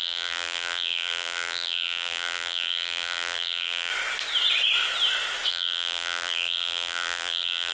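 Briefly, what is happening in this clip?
A chorus of animal calls.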